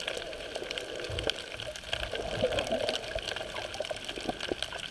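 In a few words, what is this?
underwater water noise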